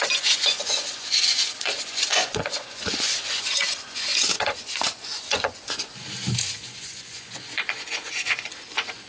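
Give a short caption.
Hand ratchet clicking in bursts as the lower control arm's mounting bolts are run into the subframe, without being torqued.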